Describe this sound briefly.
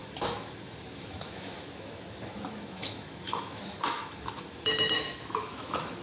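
A utensil knocking and scraping against a glass mixing bowl while plain yogurt is scraped out of plastic pots into it.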